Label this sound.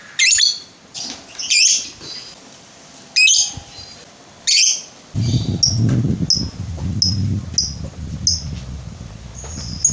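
lovebird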